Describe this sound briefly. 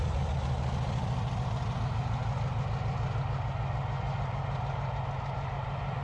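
Class 50 diesel locomotives, English Electric 16-cylinder engines throbbing under power, hauling a train past.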